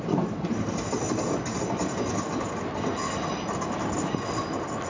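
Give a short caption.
First Capital Connect Class 319 electric multiple unit accelerating past.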